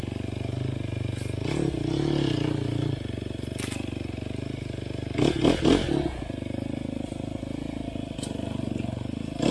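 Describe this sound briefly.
Enduro dirt bike engine running under way, its revs rising and falling with the throttle, with frequent knocks and clatter from the bike over rough ground.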